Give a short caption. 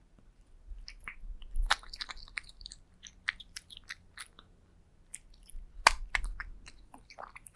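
Cats eating wet cat food mixed with egg yolk from a glass plate: wet chewing, with irregular sharp clicks throughout.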